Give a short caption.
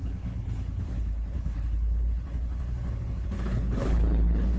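Royal Enfield Classic 350's single-cylinder engine idling steadily just after being started, heard at the exhaust silencer.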